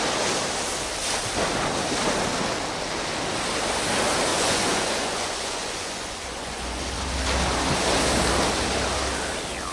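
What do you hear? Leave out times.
Steady rushing noise that slowly swells and eases, like wind or surf laid under a title card.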